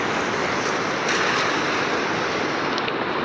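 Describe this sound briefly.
Fast, shallow river rushing over stones: a steady wash of flowing water.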